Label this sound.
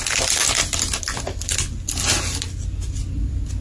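card pack wrapper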